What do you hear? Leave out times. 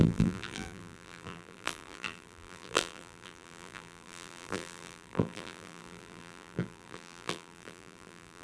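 Scattered small knocks and clicks in a quiet room.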